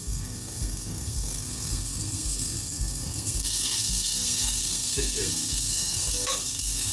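Floured lamb cubes sizzling in oil in a stainless steel frying pan as they are seared to brown them, the sizzle growing louder about three and a half seconds in as more pieces go in and are turned. A few metal clinks of the utensil against the pan near the end, over a low thud about twice a second.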